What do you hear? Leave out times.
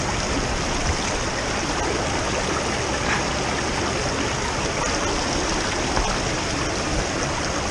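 Shallow rocky mountain stream rushing steadily over stones.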